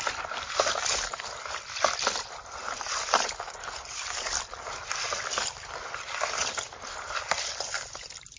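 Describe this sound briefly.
Running water and splashing.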